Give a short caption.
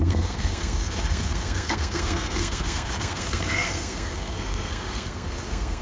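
Steel wool rubbing along a steel muzzleloader rifle barrel, scrubbing off light surface rust before browning; faint, with a few light knocks.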